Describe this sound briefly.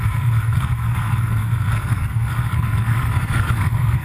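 A road vehicle driving at steady cruising speed: a constant low drone with tyre and road rush, heard from a camera mounted low on the outside of the vehicle.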